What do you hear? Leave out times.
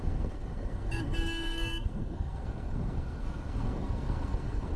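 Royal Enfield Himalayan's single-cylinder engine running under way, over a steady low rumble of road and wind noise. Vehicle horns beep several times.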